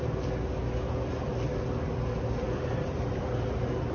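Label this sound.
machine hum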